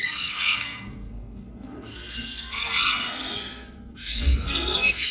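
Parrots squawking: harsh, raspy calls in three bouts of one to two seconds each, with short lulls between them.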